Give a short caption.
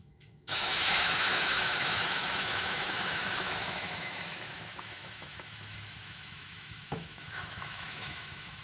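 Hot milk poured into a hot karai of ghee-fried vermicelli.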